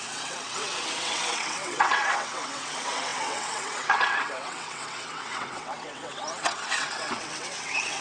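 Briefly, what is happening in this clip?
Electric 1/10-scale 4WD RC cars' motors whining, the pitch rising and falling as they speed up and slow down around the track, with a few sharp knocks.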